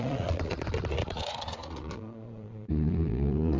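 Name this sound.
car exhaust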